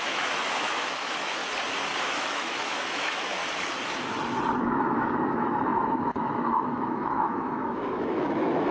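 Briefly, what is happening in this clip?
Hot tub water rushing and churning.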